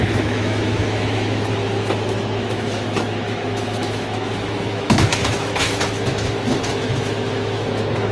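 Window air conditioner running with a steady hum. A sharp knock comes about five seconds in, with a few lighter taps around it.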